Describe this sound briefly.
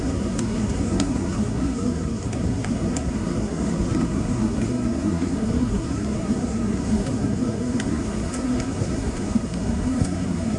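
Cabin noise of a Boeing 737 Next Generation taxiing after landing: its CFM56-7B jet engines running steadily, a dense rumble with several steady hums on top.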